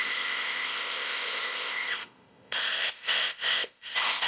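Cordless drill boring into the aluminium K24 engine block: a steady whine that rises a little in pitch just after it starts, then stops about two seconds in. After a brief pause comes a series of about six short trigger bursts. This is the drilling of the oil-pump hole that will be tapped for an 1/8 inch NPT plug.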